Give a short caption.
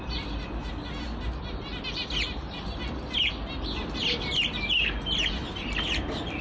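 Budgerigars chattering.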